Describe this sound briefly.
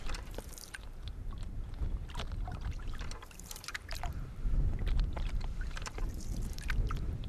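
A canoe being paddled: the paddle dips and pulls through the water in irregular strokes, with splashes and drips off the blade.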